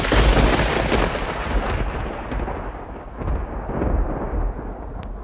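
A loud, deep rolling rumble that starts suddenly and slowly fades away over several seconds.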